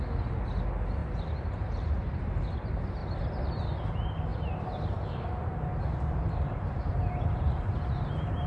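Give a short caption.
Small birds chirping in many short, repeated calls over a steady low rumble of outdoor background noise.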